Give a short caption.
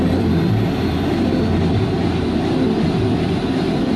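Helicopter turbine and rotor running steadily, with a faint high whine rising slowly in pitch.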